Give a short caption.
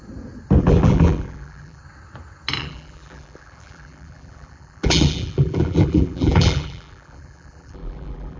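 Kitchen clatter: two bursts of quick knocks and bangs of cookware and cupboard doors, with a single clink that rings briefly between them.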